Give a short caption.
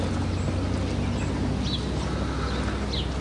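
Small wild birds chirping and singing, fairly faint.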